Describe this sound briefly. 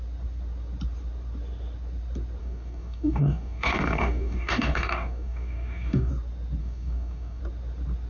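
Fly-tying tools and a fur dubbing loop being handled at the vise.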